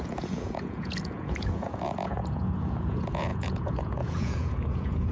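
Small splashes and water slaps as a hooked coho salmon thrashes at the surface beside the boat, over a steady low rumble.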